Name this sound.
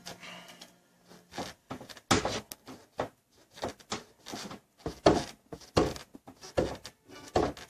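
knocks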